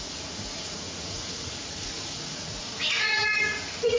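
Shower water running steadily. About three seconds in, a male eclectus parrot gives one loud call, starting sharply and lasting under a second.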